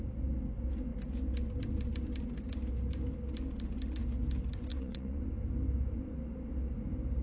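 A quick run of sharp clicks, about six a second, from about half a second in until about four and a half seconds in, over a steady low rumble with a faint hum.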